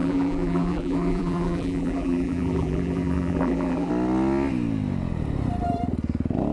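Yamaha YZ250FX dirt bike's four-stroke single-cylinder engine under way, its pitch climbing and dropping back twice as the throttle is opened and closed. It then runs lower and uneven on a closed throttle before climbing again near the end.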